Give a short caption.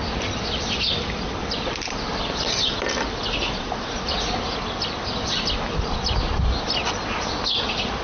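Outdoor ambience of small birds chirping and insects buzzing, with occasional sharp knocks and clicks from hands handling potatoes and a glass baking dish.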